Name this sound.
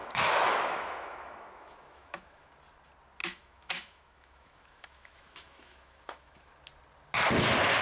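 gunshot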